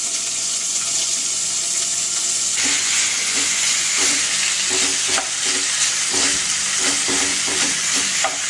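Marinated boneless chicken pieces sizzling as they fry in hot oil in a non-stick pan. The sizzle grows louder about three seconds in. From about halfway through, a wooden spatula stirring the chicken adds repeated scrapes and taps against the pan.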